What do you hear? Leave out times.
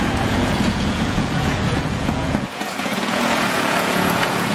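Busy street-market ambience: a steady low engine and traffic drone with a background wash of noise.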